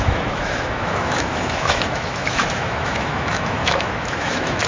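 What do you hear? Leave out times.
Wet clay slip squelching and dripping as loose grass straw is worked through it by hand, with a few sharp ticks scattered through.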